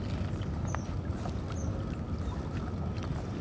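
Shallow lake water sloshing and dripping, with scattered small splashes, as a large common carp is lifted out of a floating retention sling, over a steady low rumble.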